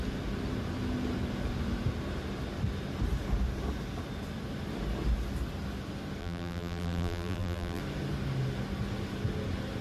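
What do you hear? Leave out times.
TTC streetcar running along the street.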